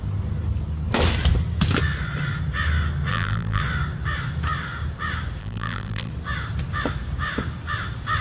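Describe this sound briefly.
Sharp blows of a splitting tool striking wet, stringy firewood rounds.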